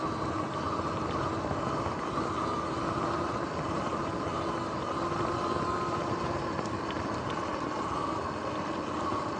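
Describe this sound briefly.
Sur-Ron X electric dirt bike's motor whining while riding off-road.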